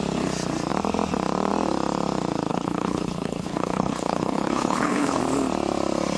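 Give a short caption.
Motocross dirt bike engine, heard from the rider's own bike, revving up and easing off over and over as it is ridden through deep, thick sand.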